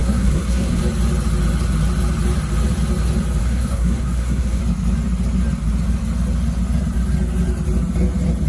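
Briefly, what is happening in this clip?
A 1979 Chevy C10's V8 engine idling steadily, just after being started.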